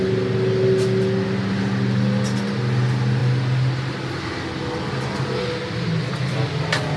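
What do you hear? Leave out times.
A steady low droning hum of several held tones that shift in pitch now and then, with a few sharp clicks and knocks as the steel pole and crank of a large cantilever patio umbrella are handled.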